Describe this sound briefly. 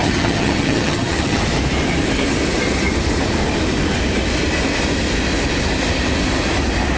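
Freight cars of a CSX manifest train, tank cars and boxcars, rolling past close by, their wheels clacking steadily over the rail joints.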